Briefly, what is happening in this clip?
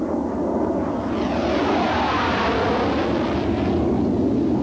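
Jet fighter engines passing.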